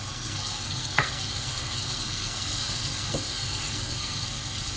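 Mixed vegetables frying in hot oil in a pressure cooker, a steady low sizzle, with two light clicks about a second in and about three and a half seconds in.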